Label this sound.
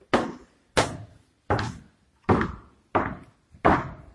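footsteps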